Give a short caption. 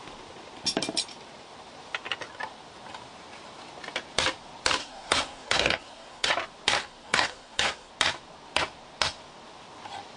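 Hand hammer striking a rod-handled punch held against a red-hot iron shovel blade on a stone anvil: sharp metallic blows with a short ring, coming in runs with brief pauses.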